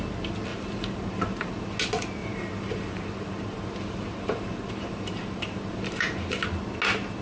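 Spatula scraping thick pastry cream out of a stainless-steel Thermomix bowl into a glass bowl: faint, scattered clicks and scrapes, with two sharper clicks close together about three-quarters of the way through.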